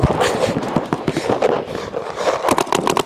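Paintball markers firing rapid, irregular strings of sharp pops, shots overlapping one another.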